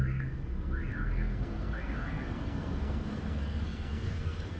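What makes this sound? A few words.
vehicle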